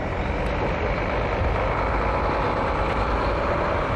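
Engine and road noise of a passing motor vehicle, a steady rumble that grows a little louder through the middle.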